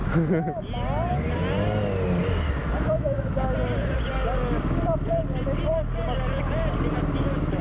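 Motorcycle engines running at low speed as two sport bikes pull away from a stop. The engine sound holds steady throughout with no sharp revs, under an indistinct voice.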